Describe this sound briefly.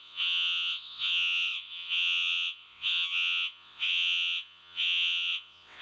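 Middle spotted woodpecker giving its slow laughing call series.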